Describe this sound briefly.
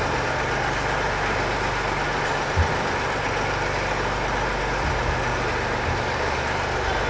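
Small vintage tractor engine running steadily as it pulls a harrow over soft sand.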